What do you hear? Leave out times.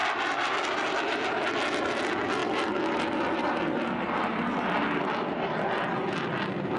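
MiG-29 fighter's twin RD-33 turbofan engines at display power as the jet passes and pulls up: loud, steady jet noise with a ragged crackle.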